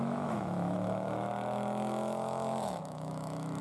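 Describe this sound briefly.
Honda Accord Sport's turbocharged 2.0-litre four-cylinder at full throttle down a drag strip, heard from inside the cabin.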